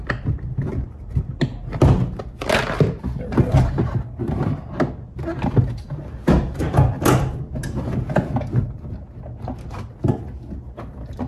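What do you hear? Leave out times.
Plastic center console of a Nissan Sentra knocking and clunking as it is worked loose by hand and lifted out: a string of irregular knocks and clicks, some sharp.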